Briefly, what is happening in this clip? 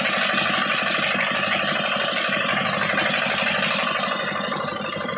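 Prakash stationary diesel oil engine running steadily, belt-driving a thresher that is threshing sorghum, its drum and blower adding a dense steady rush.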